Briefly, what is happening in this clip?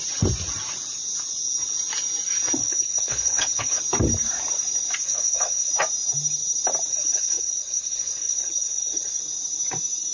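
Steady high-pitched insect chorus.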